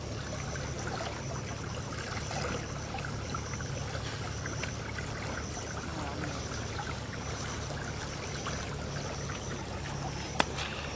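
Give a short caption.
A small canal trickling under a steady low hum, with scattered clicks and rustles as bait is handled from a plastic packet onto a metal plate.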